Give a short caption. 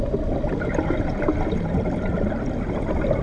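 Underwater ambience.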